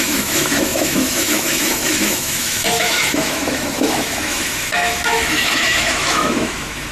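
Masala-coated chicken pieces sizzling and frying in a metal pot while a metal spatula stirs and scrapes them, with about three sharp clicks of the spatula knocking against the pot.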